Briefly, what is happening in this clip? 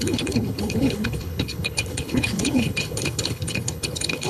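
Small metal clicks and taps of a hex key and steel parts on a chainsaw's bar mount as they are handled and turned.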